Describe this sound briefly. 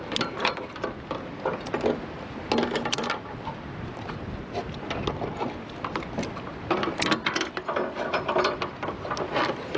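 Metal climbing gear clinking and rattling in irregular bursts: the Vert Voltige continuous-belay trolley and carabiners sliding and knocking on the steel lifeline cable and the aluminium ladder.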